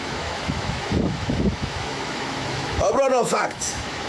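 A man's voice: low murmuring in the middle, then a short clear burst of speech near the end, over a steady background noise.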